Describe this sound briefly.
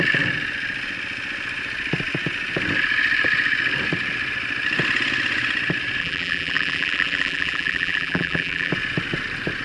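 Husaberg enduro motorcycle engine running while the bike rides over rough, rocky ground, with frequent short knocks and clatter from the bike throughout.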